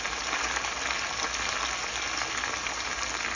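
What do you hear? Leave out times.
Spice-coated whole chicken frying in oil in a stainless steel pan: a steady sizzle with scattered small pops and crackles.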